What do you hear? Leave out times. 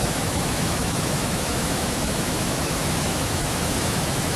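Steady rush of heavy whitewater pouring through a river waterfall.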